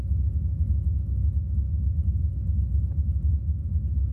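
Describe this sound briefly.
Car engine idling steadily through open exhaust pipes, heard right at the tailpipes: a loud, deep, even rumble that does not rev.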